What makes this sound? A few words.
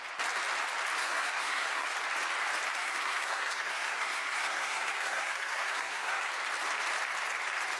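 applause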